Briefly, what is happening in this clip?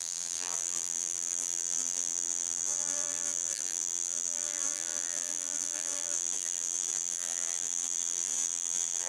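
Steady, high-pitched insect chorus droning without a break.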